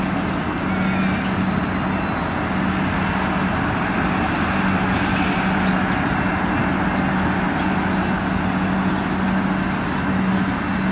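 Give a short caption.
Diesel locomotive running steadily at low power as it slowly draws a passenger carriage set during shunting, a steady hum with a slight pulse.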